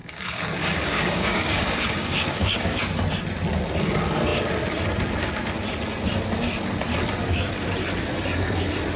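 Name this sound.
model train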